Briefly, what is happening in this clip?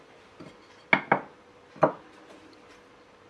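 Kitchenware clinking and knocking.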